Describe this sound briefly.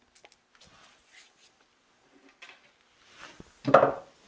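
Hand tools being handled against a concrete block and workbench: an epoxy cartridge gun and a paint roller.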